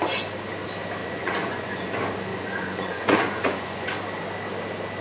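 A few light knocks and scrapes as a bowl is handled on a steel kitchen counter, over a steady low hum. The loudest knock comes about three seconds in.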